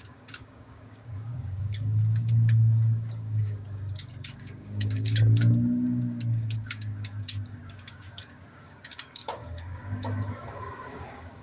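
Socket ratchet clicking in short, irregular runs while a spark plug is worked loose. Two longer low droning sounds come about one and a half and five and a half seconds in.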